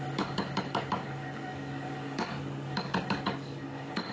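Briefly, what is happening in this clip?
Wooden mallet striking a chisel as it chops mortises into a softwood beam: sharp knocks in quick runs of two to five, with short pauses between runs. A faint steady hum runs underneath.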